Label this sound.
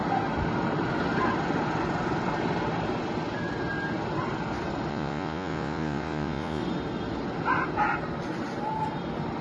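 dog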